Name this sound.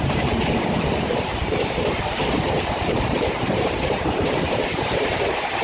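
passenger train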